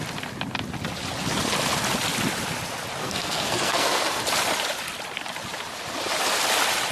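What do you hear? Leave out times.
Small waves washing up onto a pebble shore.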